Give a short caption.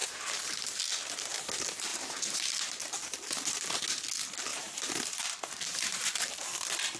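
Long latex twisting balloon being stretched and twisted by hand into small bubbles: the rubber rubs and squeaks against itself in short, irregular scratchy sounds, several close together at times.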